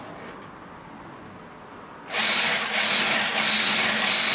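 Electric hammer drill boring into a wall. It is quieter for the first two seconds, then runs loudly in surges about twice a second.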